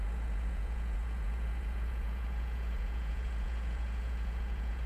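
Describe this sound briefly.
Tugboat's diesel engines running steadily under load as it tows a container ship's bow away from the berth on a taut line, a constant deep drone.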